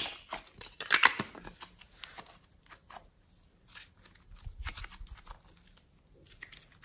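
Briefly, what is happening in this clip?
Small plastic slime containers handled and glossy slime pulled and dropped into a glass dish.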